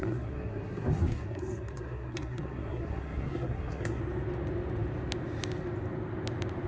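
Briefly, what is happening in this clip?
Steady car road noise heard from inside the cabin while driving: a constant low rumble of tyres and engine.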